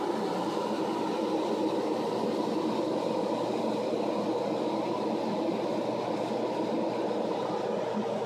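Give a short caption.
Over-stove range hood exhaust fan running steadily with a whir and a low hum. The fan is blowing steam down over the stove instead of drawing it up, which the owner takes for a fan wired backwards.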